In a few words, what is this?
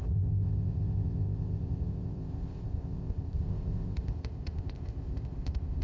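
car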